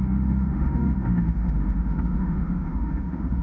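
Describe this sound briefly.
Side-by-side utility vehicle's engine and drivetrain running steadily while driving a muddy, rutted trail, with a steady high whine and scattered clicks and rattles from the bumps.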